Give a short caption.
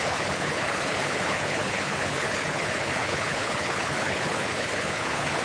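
Heavy, constant rain falling, a steady hiss that does not let up.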